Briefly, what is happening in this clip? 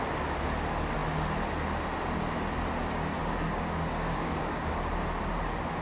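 Class 165 diesel multiple unit's underfloor diesel engines running loudly in a steady drone, with the engine note wavering as the train pulls away from the platform.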